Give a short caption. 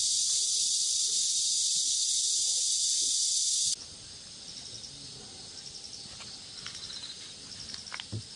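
Outdoor insect chorus: a steady high-pitched chirring.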